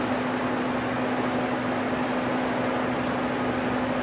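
Steady room tone: an even hiss with a low steady hum, typical of a room's ventilation or air handling.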